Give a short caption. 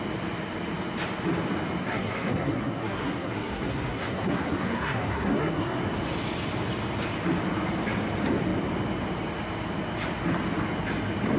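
Mechanical double-action power press running continuously, blanking and deep drawing stainless steel cups from coil stock. It gives a steady mechanical rattle and hum with a regular clank of the press strokes and a constant high whine.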